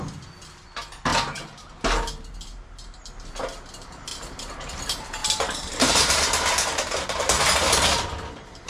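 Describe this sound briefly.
Manual pallet jack being worked in a freight trailer: repeated clanks and rattles of its steel frame and handle, with several stretches of its wheels rumbling over the trailer floor and metal plate.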